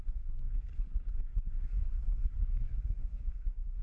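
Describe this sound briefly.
Wind rushing over a GoPro's microphone at skiing speed, a steady low rumble. Over it.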